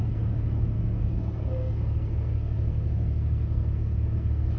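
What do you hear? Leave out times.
Semi truck's engine and road noise heard inside the cab at highway speed: a loud, steady low drone, with faint voice-like sounds now and then.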